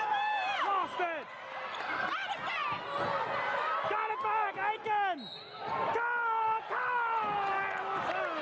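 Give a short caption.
Basketball game sounds in a gym: a basketball bouncing on the hardwood court among many overlapping voices of players and spectators, with a few sharp thuds.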